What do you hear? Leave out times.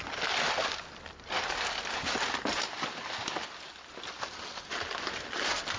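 Footsteps crunching and rustling through dry leaf litter and twigs, in irregular bursts with a few sharp snaps.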